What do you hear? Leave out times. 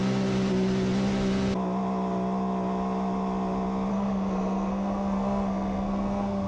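Can-Am Maverick X3 Turbo's turbocharged three-cylinder engine at full throttle, held at a steady high pitch during an uphill drag run from a standing start in the sand, heard from inside the cabin.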